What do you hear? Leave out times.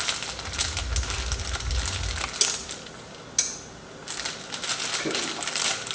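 Plastic zip-top bag crinkling and rustling as raw scallops are squeezed and shaken out of it into a stainless steel frying pan, with many small clicks and crackles.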